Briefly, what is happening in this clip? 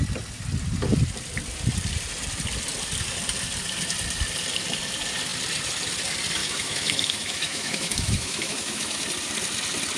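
Water gushing in a strong, steady flow.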